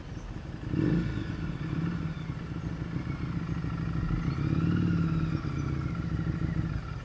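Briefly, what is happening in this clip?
A motorcycle engine at low speed, rising and falling in pitch with the throttle as the bike circles.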